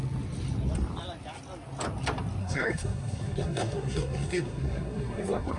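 A car engine idling steadily, dipping briefly about a second in, with a sharp knock about two-thirds of the way through.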